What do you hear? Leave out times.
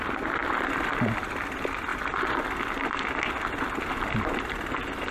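Bicycle tyres rolling over a rough gravel track: a steady crunching hiss with many small clicks and rattles from the bike.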